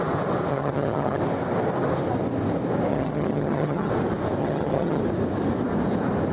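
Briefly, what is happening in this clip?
Vintage Hamburg U-Bahn train running into an elevated station and past the platform, with rail rumble and wheel clatter.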